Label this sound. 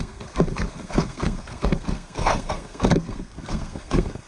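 footsteps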